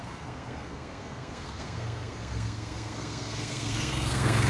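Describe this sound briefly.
Street traffic.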